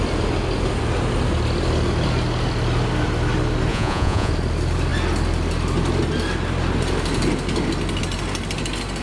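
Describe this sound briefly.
Nissan Condor container truck's diesel engine running with a steady low drone as it drives past, with road traffic around it.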